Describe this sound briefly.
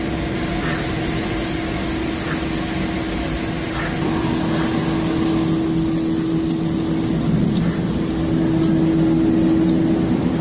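Steady machine noise from an industrial infrared drying tunnel and its wire-mesh conveyor line: a continuous hum with one strong steady tone.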